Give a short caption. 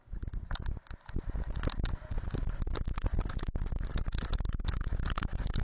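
Snowboard riding downhill on packed snow: a loud rush of wind buffeting the microphone, mixed with the board scraping and crackling over the snow.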